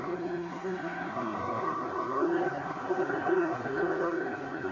sirenes testing
every wednesday of each month, at 12, all the sirenes of the city are sounding for a test